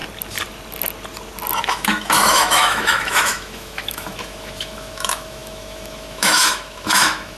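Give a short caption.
Metal cutlery clinking and scraping against an enamel bowl while eating salad.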